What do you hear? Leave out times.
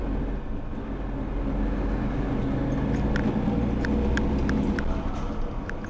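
Mercedes-Benz Citaro G C2 articulated bus's rear engine idling steadily while the bus stands still.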